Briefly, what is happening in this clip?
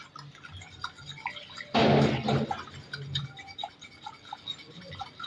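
Metal fork beating milk in a glass bowl: light clicking and sloshing.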